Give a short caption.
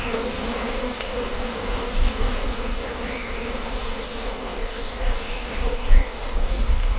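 Steady buzzing of a swarm of Carniolan honeybees walking up into a new hive.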